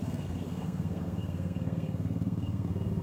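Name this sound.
vehicle engine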